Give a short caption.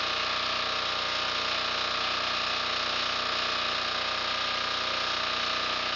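Air-cooled single-cylinder KOOP diesel engine running steadily on a log splitter, driving its two-stage hydraulic pump, with wood cracking as logs are split on the beam.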